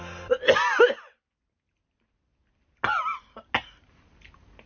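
A man coughing and spluttering with voiced, strained gasps, set off by the heat of a spicy chicken-flavoured almond. There are two bouts, about two seconds apart, with dead silence between them.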